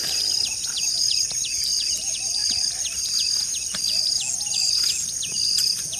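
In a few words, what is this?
crickets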